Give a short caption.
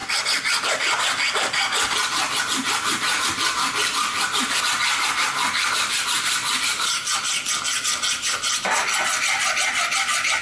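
The steel jaw of an old pincer is scraped back and forth across a flat hand file, its edge being filed flat and bright.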